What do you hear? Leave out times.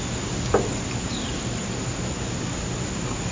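Summer outdoor ambience.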